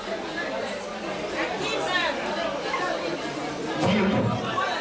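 Overlapping chatter of many voices in a large hall, with no one voice clear. It gets a little louder about four seconds in.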